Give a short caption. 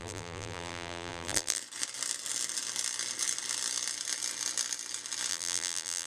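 Arc welding on scrap steel.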